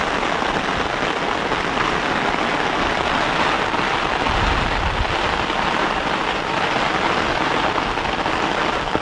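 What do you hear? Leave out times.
Heavy rain falling steadily, an even hiss of rain on surfaces, with a low rumble coming in briefly a few times.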